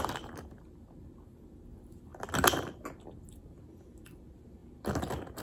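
A wooden straw stirring a drink in a glass mason jar: scattered scrapes and light clicks, with one short, louder burst of noise about two seconds in and rustling picking up again near the end.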